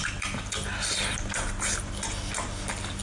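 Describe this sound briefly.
Close-up eating sounds: a mouth biting and chewing spicy sauced seafood pulled off a skewer.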